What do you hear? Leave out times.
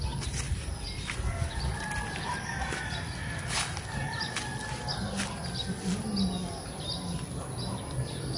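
Rural outdoor ambience with a few short animal calls.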